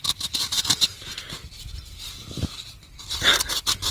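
Gloved hands handling a white plastic turbine nose cone, with quick scratchy rubbing at about nine strokes a second. It pauses about one and a half seconds in and starts again about three seconds in.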